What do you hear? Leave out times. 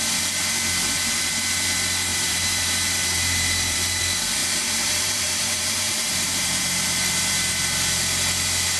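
Electric rotary power tool running a small abrasive wheel at high speed, a steady whine with hiss as a thin steel knife part is held against the wheel and ground.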